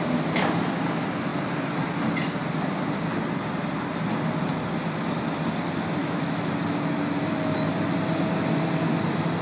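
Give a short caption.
Kobelco hydraulic excavator's diesel engine running steadily as it digs and loads a dump truck.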